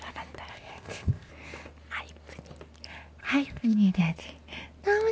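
Baby sucking milk from a plastic straw bottle: soft, irregular mouth clicks and breathy sips. In the second half a soft voice murmurs twice, the first low and falling, the second higher and wavering.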